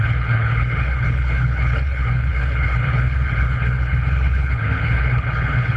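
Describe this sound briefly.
Yamaha YXZ1000R side-by-side's three-cylinder engine running under load on a trail, heard from inside the cab.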